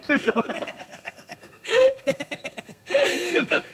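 Men laughing in bursts of chuckles, with a loud burst about halfway through and another near the end.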